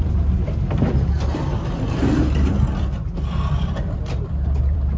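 Motorboat engine running with a steady low drone. A rush of noise and a few knocks rise over it about a second in and fade by about four seconds.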